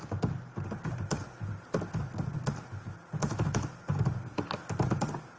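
Typing on a computer keyboard: quick, irregular runs of key clicks that stop shortly before the end.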